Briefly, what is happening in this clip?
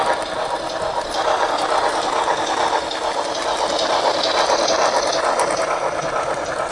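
HO scale model trains running on the layout: the locomotive's motor and gears whir, and the wheels roll with fine, rapid clicking on the track.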